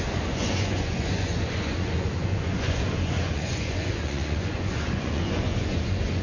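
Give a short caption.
Double-stack container freight cars rolling steadily past, a continuous low rumble with the wheels clicking and knocking over rail joints.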